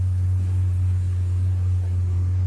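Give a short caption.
Motorboat engine running steadily at cruising speed, heard on board as a constant low drone.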